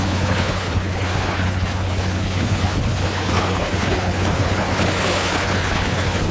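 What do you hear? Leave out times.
Wind rushing on the microphone over open water.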